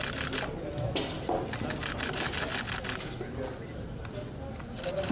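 Rapid runs of sharp clicks, with one louder click about one and a half seconds in, over faint background voices.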